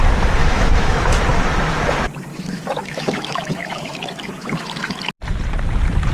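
Three short takes cut together. First, a loud rumbling, rustling noise from a canoe carried overturned along a portage trail. About two seconds in, a quieter trickling and lapping of lake water as a hand trails beside the canoe, then near the end rain falling on the lake with a low rumble.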